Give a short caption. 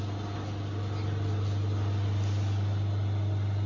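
LG Di1 MR lift heard from inside the car.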